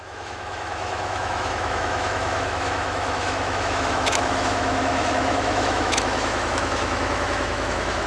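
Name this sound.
truck engine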